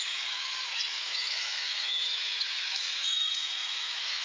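Steady din of a big hall full of indoor volleyball play: athletic shoes squeaking on the court, with scattered sharp ball hits over a dense background hum of the crowd.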